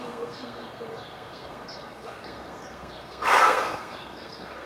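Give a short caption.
Small birds chirping repeatedly in short, high notes.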